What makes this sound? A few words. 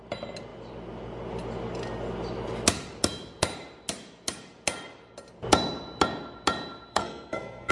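hammer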